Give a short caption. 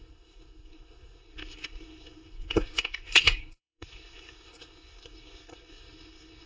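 Handling noise.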